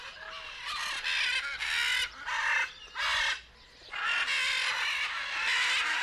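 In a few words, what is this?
macaw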